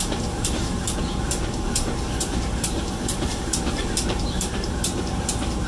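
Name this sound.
jump rope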